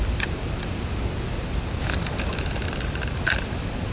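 Light clicks from a fishing rod and reel being handled, then a quick run of ticks and one sharp click about three and a half seconds in, over a faint hiss.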